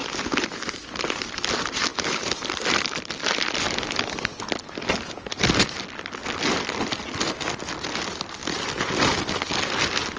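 Stiff, crinkly sheet material being handled and spread out by hand. It rustles and crackles continuously, with many sharp crinkles.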